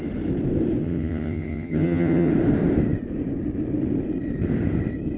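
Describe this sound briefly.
Airflow buffeting the camera microphone during a tandem paraglider flight.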